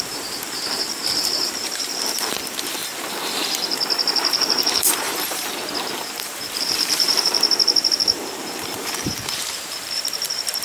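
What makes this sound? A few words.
insect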